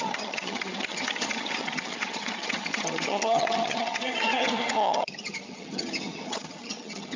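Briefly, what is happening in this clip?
Badminton rally: a quick run of sharp racket hits on the shuttlecock and shoe squeaks on the court floor, over voices in a large hall.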